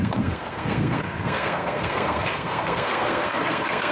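The trailer's side door opens with a sharp metal click about a third of a second in, followed by a run of light knocks and shuffling as someone climbs up into the trailer.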